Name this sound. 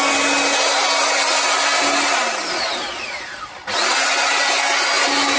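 electric planer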